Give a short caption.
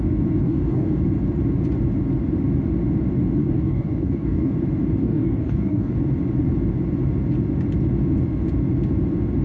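Steady cabin noise of a Boeing 737-800 airliner heard from a window seat over the wing: a constant low rush of airflow and engine drone, with a faint steady hum above it. The aircraft is preparing to descend.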